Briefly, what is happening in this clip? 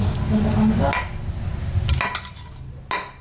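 Empty tin can knocking and clinking against a tiled floor as a kitten with its head stuck inside it moves about.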